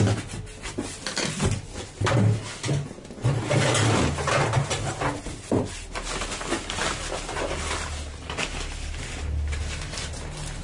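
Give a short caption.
Cardboard shipping box being opened and unpacked by hand: flaps and tape pulled, packing paper and plastic grocery packets rustled and crumpled, with scattered knocks and scrapes.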